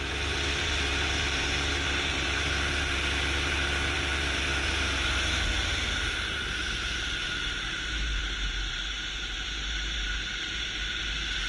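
Paramotor engine running steadily, then falling in pitch and dying out about five and a half seconds in: an engine out in flight. After it, only wind rushing past.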